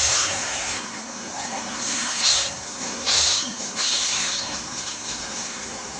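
Industrial overlock sewing machine's servo motor running in short bursts, the handwheel turning in the reverse direction after the control box was set to reverse rotation.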